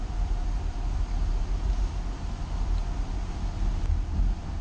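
Cargo van driving, heard from inside the cab: a steady low rumble of engine and road noise.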